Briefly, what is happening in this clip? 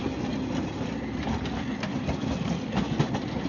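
Quarter-scale ride-on train running along its track: a steady drone from the train with scattered clicks and rattles from the wheels and cars on the rails.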